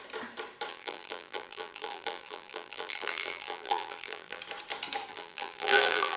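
A spoon stirring milk formula in a baby bottle, clinking against the inside in quick, even taps at about five a second. Near the end there is a louder, noisier sound lasting about half a second.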